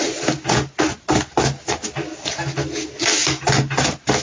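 Deck of cards being shuffled by hand: an irregular run of quick flicks and taps of the cards.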